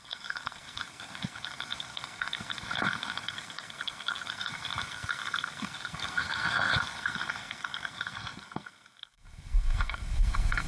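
Light rain on a lake: a faint patter of soft ticks under a faint steady whine. After a cut about nine and a half seconds in, a much louder low rumble of wind buffeting the microphone, with scattered sharp knocks.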